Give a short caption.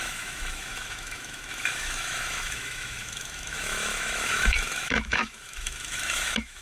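Pit bike engine running as the bike is ridden over a rough trail.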